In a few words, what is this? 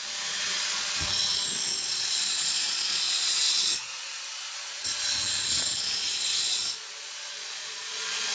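rotary grinder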